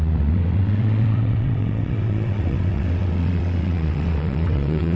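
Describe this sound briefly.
An off-road vehicle's engine running steadily at low revs.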